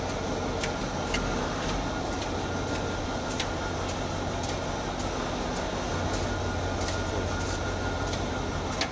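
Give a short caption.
Kirovets articulated tractor's diesel engine running steadily with a deep low hum as the tractor pulls slowly out of the workshop bay.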